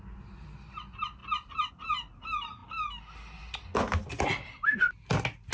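A quick run of about a dozen short whistled chirps, each dipping slightly in pitch. Then come four loud knocks from a plastic tub of whole fish being handled, with one more short falling chirp among them.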